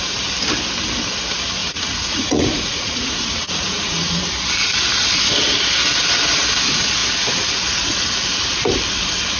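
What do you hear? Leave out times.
Steak sizzling in a hot frying pan.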